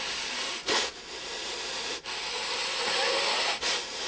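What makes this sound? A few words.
human breath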